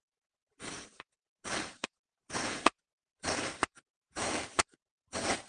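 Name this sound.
kinetic sand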